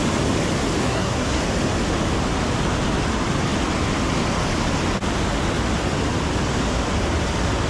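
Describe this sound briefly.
White water pouring over a river dam's spillway, a loud, steady rush that stays even throughout.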